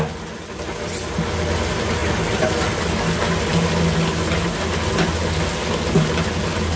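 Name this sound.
simmering soup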